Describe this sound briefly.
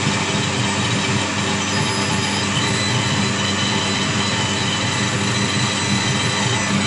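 Reactor cooling fan running with a steady whir and low hum. Faint high whistling tones come and go over it.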